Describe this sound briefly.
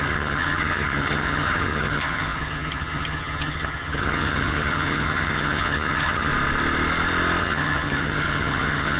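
Enduro dirt bike engine running under the rider on a trail, its note rising and falling with the throttle, with knocks and rattles from the bike bouncing over rough, rocky ground.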